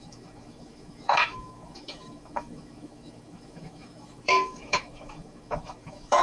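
Glass mixing bowls and a wooden spoon knocking together as cooked elbow macaroni is scraped from one glass bowl into another: a few sharp clinks with a short glassy ring, one about one and a half seconds in and a cluster near the end.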